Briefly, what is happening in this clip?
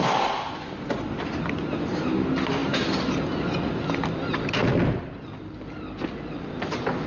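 Wooden swing fire doors being pushed open and knocking shut: a series of knocks and thuds over movement noise.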